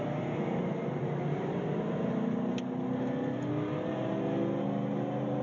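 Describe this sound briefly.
V8 muscle-car engines at hard throttle in a street race, heard from inside a car's cabin. Engine pitch climbs and drops at gear changes a couple of times.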